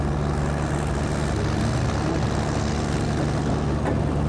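A tractor diesel engine running steadily as a John Deere pulls a weight-transfer sled at low speed. There is one sharp click about four seconds in.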